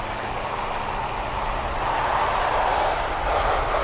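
Outdoor field ambience: a steady high insect drone over a low rumble, with a broad rushing noise that grows louder toward the end.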